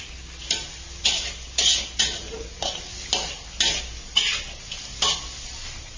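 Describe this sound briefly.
Bean sprouts and egg sizzling in a steel wok while a metal spatula stirs and tosses them.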